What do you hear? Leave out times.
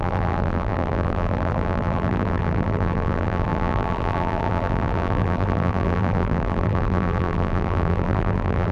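Spec Miata race car's four-cylinder engine running hard at race speed, its pitch rising and shifting with the gears, over loud wind and road noise heard from inside the car.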